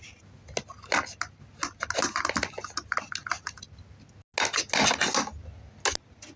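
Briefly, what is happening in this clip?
Vegetable peeler scraping the skin off an eggplant in short strokes, with scattered clicks and clinks of peel and tools against a metal tray.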